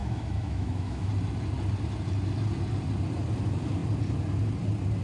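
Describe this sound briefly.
A pack of dirt-track modified race cars with V8 engines running around a dirt oval.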